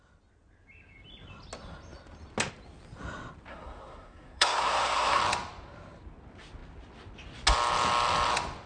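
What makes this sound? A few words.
doorbell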